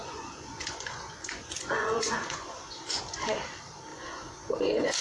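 Plastic wrapping on a bar of soap being handled and opened: scattered small clicks and rustles, then a dense stretch of crinkling and tearing plastic from about five seconds in.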